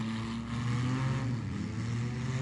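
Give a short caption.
Several demolition-derby car engines revving up and down at once, their pitch rising and falling as the cars drive about the arena.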